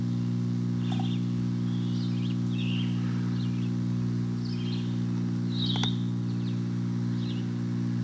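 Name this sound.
bird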